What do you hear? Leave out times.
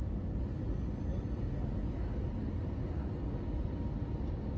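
Airliner cabin noise during landing: a steady rumble.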